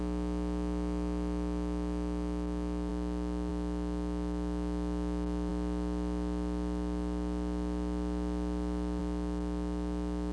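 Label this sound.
mains hum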